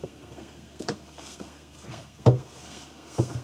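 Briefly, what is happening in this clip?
Footsteps and knocks on a narrowboat's cabin floor: a few scattered thuds.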